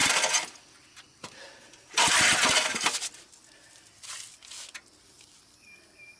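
Old Briggs and Stratton single-cylinder small engine being pull-started, firing and running for about a second twice before dying each time. The owner suspects it could be losing spark or that the carburetor needs work.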